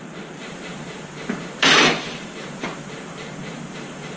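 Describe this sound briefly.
Steel bracket plates clanking against a steel bench vise and a steel welding table as they are handled.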